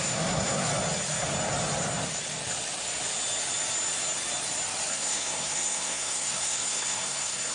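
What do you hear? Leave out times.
A jet turbine engine on a custom trike running loud.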